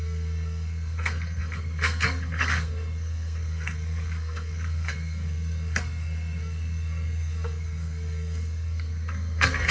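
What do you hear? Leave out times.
Hitachi ZX48U mini excavator's diesel engine running steadily as it digs and swings, with sharp metal clanks and knocks from the bucket and arm.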